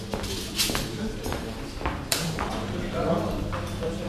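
Indistinct background chatter in a changing room, with scattered sharp clicks and knocks, the loudest about a second in and again a little after two seconds.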